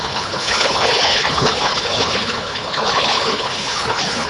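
Steady splashing of a person swimming through icy river water, breaking up thin surface ice as he goes.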